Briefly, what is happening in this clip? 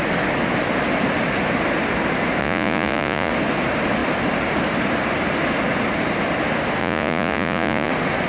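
Pacific Ocean surf breaking on the shore: a steady wash of noise with no distinct crashes standing out.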